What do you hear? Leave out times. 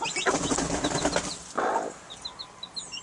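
Newly hatched chicks peeping in a straw nest beside their broody hens.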